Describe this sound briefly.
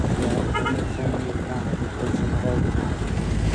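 Jeep driving on a rough dirt road.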